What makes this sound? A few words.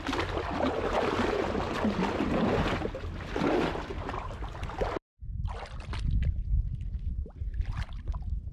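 water splashing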